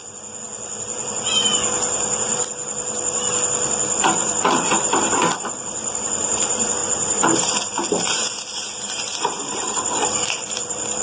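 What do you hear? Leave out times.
Wooden spatula stirring grated coconut as it roasts in ghee in a steel frying pan: irregular scrapes and light knocks against the pan.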